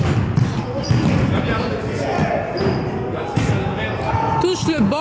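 Basketballs bouncing on a hardwood gym floor in an irregular run of dribbles, echoing in the large hall. A short run of sneaker squeaks on the floor comes near the end.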